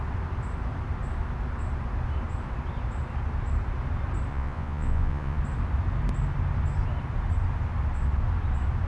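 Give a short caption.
Outdoor ambience: a steady low rumble.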